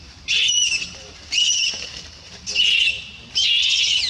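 An animal's high-pitched call, repeated four times about once a second, each call about half a second long.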